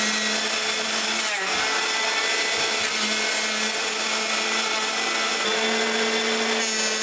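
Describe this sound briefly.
Bosch GHO 18V cordless electric planer running at full speed with a steady whine, its blades cutting a shallow pass across an oak slab.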